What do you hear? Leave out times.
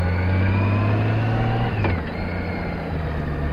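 Large touring motorcycle pulling away at low speed.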